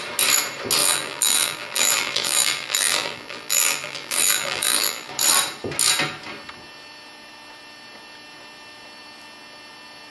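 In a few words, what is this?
ratchet wrench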